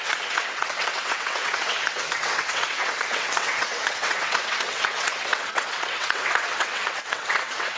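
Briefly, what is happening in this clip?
A congregation applauding, sustained clapping from many hands called for to congratulate a newly married couple.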